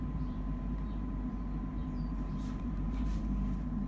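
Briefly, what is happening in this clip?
Steady low background hum, with a few faint clicks as a plastic CD jewel case is handled and turned over.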